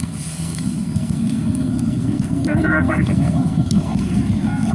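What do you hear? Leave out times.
Five-a-side football match sounds: distant players' shouts and calls over a steady low rumble, with a few sharp knocks of the ball being kicked.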